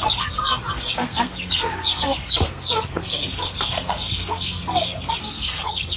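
Chickens: chicks peeping in a rapid run of short, high, falling cheeps, with lower clucking calls now and then. A single knock sounds about two and a half seconds in.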